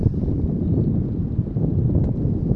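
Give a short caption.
Wind buffeting the microphone in loud, uneven gusts.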